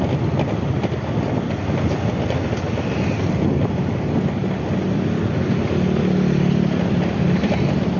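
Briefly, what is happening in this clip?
Motorcycle engine running at low city speed, with wind and road noise and the surrounding street traffic.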